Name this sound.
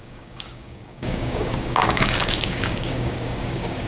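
bubble wrap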